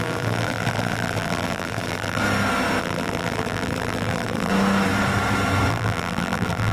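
Porsche 718 Cayman GT4 Clubsport's flat-six race engine heard from inside the cockpit, off the throttle in third gear as the car slows. The engine note drops away and falls in pitch, then runs low and steady, with a couple of brief louder thumps near the end.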